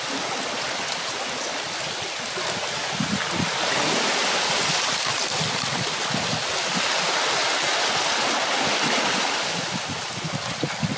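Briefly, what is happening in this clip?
Lake Superior water surging in and out through slushy floating ice at a rocky shore.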